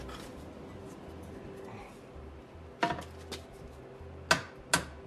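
A hammer gently tapping a stuck dowel pin in a 1926 Oakland engine's timing cover held at a vise, making sharp metallic taps. The taps start about halfway through and come quicker, about two or three a second, near the end. They are loosening the pin, which moves freely.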